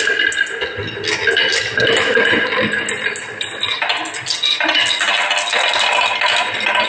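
Glass marbles rolling along wooden marble-run tracks, a spiral and a wavy grooved slope, with many quick clicks and clinks as they knock against the wood and each other and pile into a wooden catch basin.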